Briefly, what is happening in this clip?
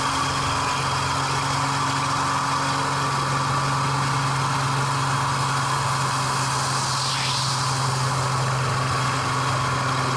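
MX2 aerobatic monoplane's piston engine and propeller droning steadily, heard from inside the cockpit.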